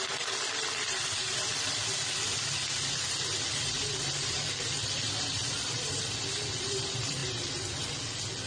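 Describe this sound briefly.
Boiled rice sizzling in hot ghee with cloves and cardamom as it is stirred in the pot.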